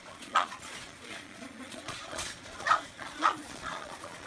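Boston Terrier barking in a few short, sharp bursts while playing with a ball.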